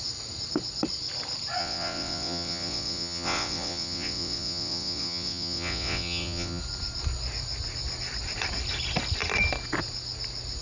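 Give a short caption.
Insects chirring in a steady high drone, with sharp taps and knocks from hands working on or around jackfruit.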